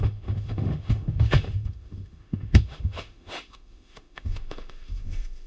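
Handling noises around a bare engine block and crankshaft: irregular rustling with scattered light knocks and clicks, and one sharp click a little under three seconds in.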